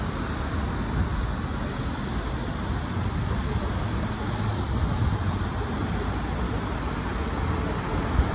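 Steady rush of road traffic, a continuous low rumble and hiss with a single short knock near the end.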